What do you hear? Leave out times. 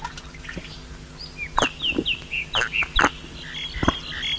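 Small birds chirping in short, quick calls, with a few sharp clicks or knocks and a faint steady hum underneath.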